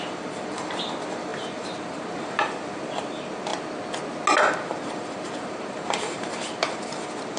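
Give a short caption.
A kitchen knife knocking and clicking on a wooden cutting board while pie-crust dough is cut and handled: a handful of short, separate knocks.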